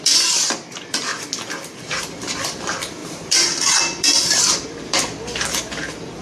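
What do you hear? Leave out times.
Metal spatula stirring a thick masala gravy in a metal kadai, scraping and clinking against the pan's sides and bottom in an irregular rhythm.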